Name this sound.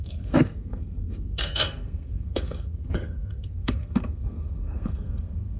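tool handling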